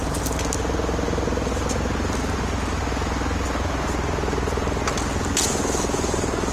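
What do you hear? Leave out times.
Vintage Freeformer skateboard with hard wheels rolling on concrete: a grinding rumble that swells as it passes mid-way.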